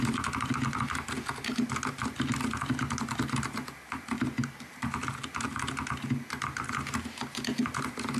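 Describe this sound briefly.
Nuphy Halo75 keyboard with TTC Silent Bluish White switches being typed on fast, a quiet, soft, bubbly keystroke sound.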